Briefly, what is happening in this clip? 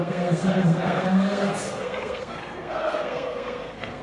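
Football crowd chanting together in the stands, a dense mass of voices that rises and falls in waves.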